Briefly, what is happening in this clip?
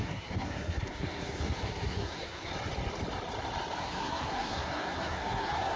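John Deere tractor's engine working steadily under load as it pulls a multi-furrow reversible plough through stubble, passing close by.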